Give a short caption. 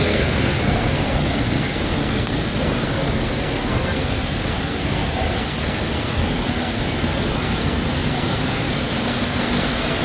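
Steady rush of falling water from an artificial rockwork waterfall.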